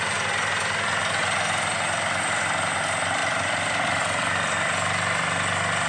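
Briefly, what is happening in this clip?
Truck-mounted borewell drilling rig running: its engine runs steadily.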